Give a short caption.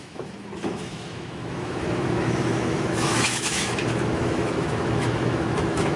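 Cincinnati mechanical plate shear running with a steady hum from its flywheel drive.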